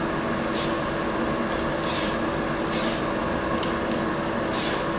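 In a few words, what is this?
spray can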